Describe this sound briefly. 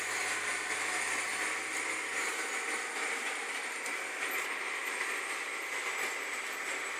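Steady running noise of a tractor heard from inside its cab as it pulls a disc through a field, with a high whine that drifts slightly lower.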